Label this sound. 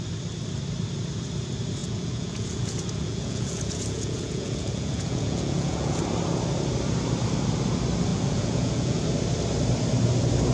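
vehicle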